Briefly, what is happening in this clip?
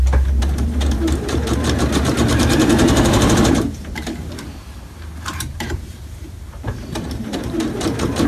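Electric domestic sewing machine stitching a curved quilt seam in stop-and-go runs.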